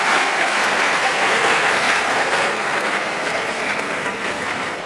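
Large arena crowd applauding a point just won in a table tennis match, the applause dying down over the last couple of seconds.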